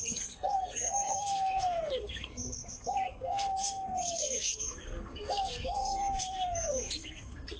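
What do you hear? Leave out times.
Caged pine grosbeaks chirping and twittering throughout.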